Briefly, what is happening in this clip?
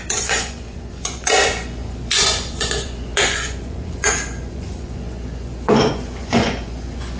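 Metal spoon clinking and scraping against a stainless steel mixing bowl and a metal ring mould as a chopped mushroom mixture is spooned in and pressed down. The clinks and scrapes come at an irregular pace, with a few sharper knocks.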